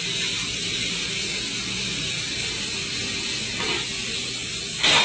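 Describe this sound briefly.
Compressed air hissing steadily as a lorry tyre is inflated from an air hose.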